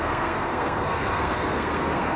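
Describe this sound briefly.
Boeing 787-9's twin jet engines at takeoff power as the airliner lifts off and climbs away.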